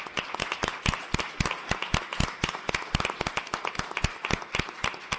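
Audience applauding: many hands clapping together. It breaks out at the start and eases slightly near the end.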